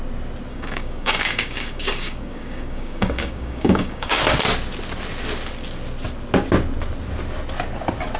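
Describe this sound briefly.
Plastic wrapping and foil trading-card packs crinkling and tearing as a Panini Contenders basketball hobby box is opened and its packs ripped, in short scattered bursts.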